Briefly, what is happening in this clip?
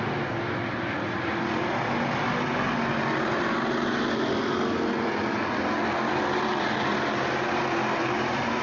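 A pack of WISSOTA Midwest Modified dirt-track race cars running at racing speed, their V8 engines droning together without a break.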